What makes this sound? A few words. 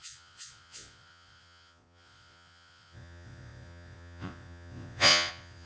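gas stove igniter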